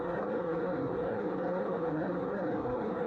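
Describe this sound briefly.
Light single-engine airplane's piston engine and propeller running loud and steady at a constant power setting.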